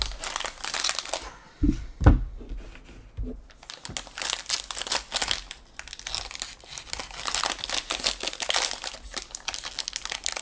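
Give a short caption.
Foil wrapper of a Panini Playbook football card pack crinkling and tearing as it is opened by hand.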